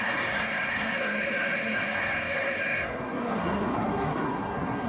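Platform departure bell ringing steadily at a Shinkansen station, cutting off suddenly about three seconds in. A steady low hum and rumble from the N700-series Shinkansen train at the platform carries on after it.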